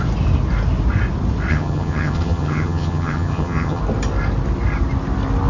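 Duck giving a steady run of short quacks, about two a second, over a low background rumble.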